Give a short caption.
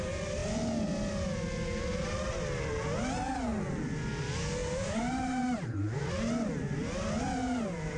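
FPV racing quadcopter's motors whining in flight, heard from the camera on board.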